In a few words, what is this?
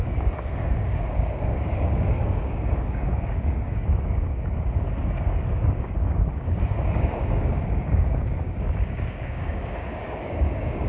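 waves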